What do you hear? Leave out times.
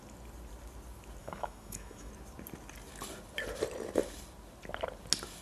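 Close-up mouth sounds of eating borscht from a spoon: soft chewing and sipping.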